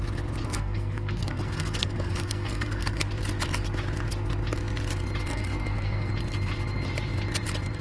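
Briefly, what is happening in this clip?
Metal scraper chipping and scraping shattered back glass off an iPhone 13 Pro, with many small clicks and crackles of breaking glass pieces, over the steady hum of a hot air gun softening the adhesive.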